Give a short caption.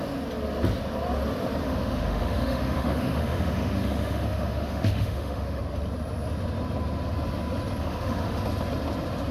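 Shantui DH17 C2 crawler bulldozer's diesel engine running under load as it pushes dirt, its note shifting a few times.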